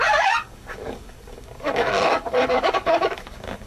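Squeaks of a marker drawing on an inflated latex balloon: a short squeak right at the start, then a run of squeaks from about two seconds in.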